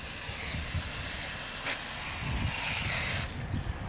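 A garden-hose foam sprayer jetting soapy foam onto a car with a steady hiss, which cuts off sharply near the end.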